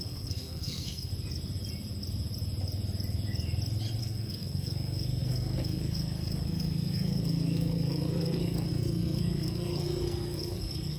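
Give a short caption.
An insect trilling steadily at a high pitch.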